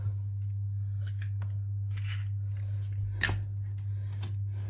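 An egg being cracked open and emptied into a Thermomix mixing bowl: a few light clicks and shell cracks, the sharpest about three and a half seconds in, over a steady low hum.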